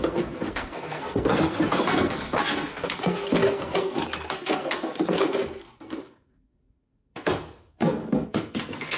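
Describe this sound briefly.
Kitchen items clattering and crashing down from pantry shelves.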